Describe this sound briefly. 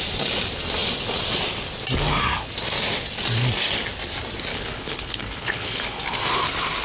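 Digging in soil among leafy plants: irregular rustling and crunching of leaves and earth.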